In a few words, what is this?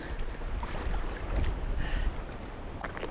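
wind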